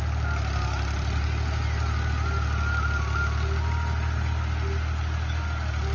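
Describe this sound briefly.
Ghazi tractor's diesel engine running steadily under load as it pulls a tine cultivator through stubble.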